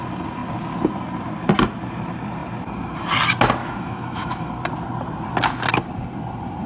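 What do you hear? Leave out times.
A handful of sharp knocks and clinks, of a steel tumbler.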